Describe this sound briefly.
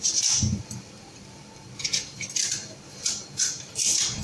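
Knife slicing through a raw, peeled sweet potato held in the hand: a series of short, crisp cuts at an uneven pace, with a dull thud or two as rounds drop into a glass bowl.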